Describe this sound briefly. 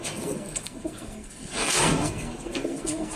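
A loft full of domestic pigeons cooing continuously.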